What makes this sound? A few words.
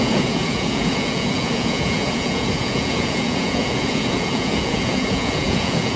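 freight train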